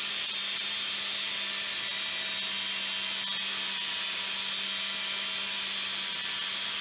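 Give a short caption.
Angle grinder running steadily, its disc grinding the carbon steel of a leaf-spring machete blade near the handle. A constant motor whine sits over a loud, even grinding hiss.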